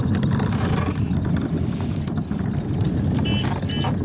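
Hard plastic wheels of a child's ride-on push car rolling over rough asphalt: a steady rattling rumble with scattered clicks. A few short, high chirps come in near the end.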